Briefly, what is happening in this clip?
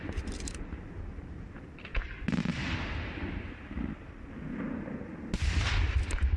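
Aerial firework shells bursting in a night display.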